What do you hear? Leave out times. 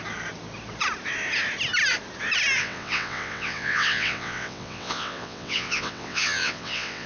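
A flock of jackdaws calling.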